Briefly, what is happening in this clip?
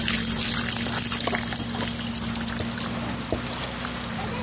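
Wet trickling and squelching as hands pull the innards out of a freshly killed, plucked chicken.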